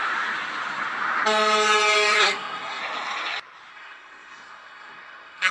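Truck air horn giving one blast of about a second over steady motorway traffic noise. A short horn toot comes near the end.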